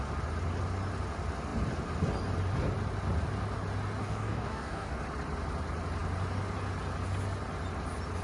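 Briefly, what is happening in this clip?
Heavy diesel earthmoving machinery working: a steady low engine drone with a few sharp knocks and clanks.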